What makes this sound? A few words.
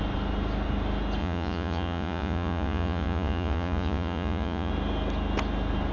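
ambient noise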